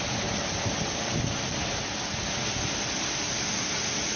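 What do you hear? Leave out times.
Concrete mixer truck running during a pour, with its chute in use: a steady, dense rushing noise with a low engine rumble underneath. The noise starts and stops abruptly.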